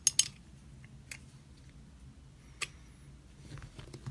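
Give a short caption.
Small metal parts of a Spyderco Polestar pocketknife clicking and clinking against each other as the knife is fitted back together by hand. There are a handful of sharp clicks.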